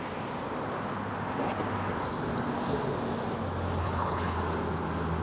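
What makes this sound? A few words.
pliers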